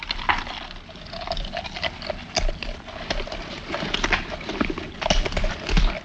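A man chewing and munching a mouthful of food noisily: an irregular run of crunchy crackles and smacks.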